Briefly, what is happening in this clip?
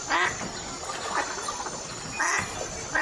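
Mallard duck quacking.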